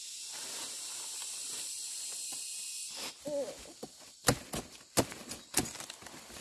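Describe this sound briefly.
Insects droning in the background.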